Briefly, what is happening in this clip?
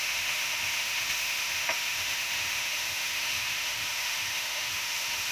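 Chicken pieces sizzling steadily in a non-stick grill pan over a wood fire. A few sharp clicks of a utensil against the pan come through.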